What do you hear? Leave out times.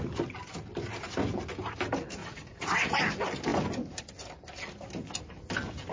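Two domestic cats fighting.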